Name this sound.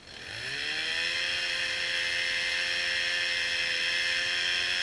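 chainsaw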